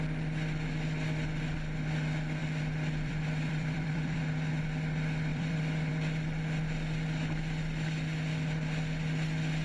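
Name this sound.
motorcycle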